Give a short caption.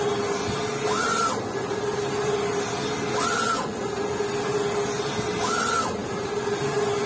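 Four-colour flatbed UV printer printing on wooden panels, its print-head carriage shuttling back and forth over a steady machine hum.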